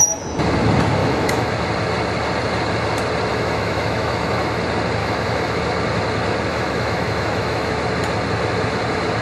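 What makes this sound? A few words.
diesel train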